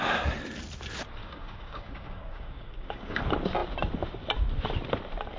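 Footsteps crunching on snow-covered rocks while dry cattail reeds rustle and crackle as someone pushes through them: an irregular run of small sharp crackles, with a few low bumps near the end.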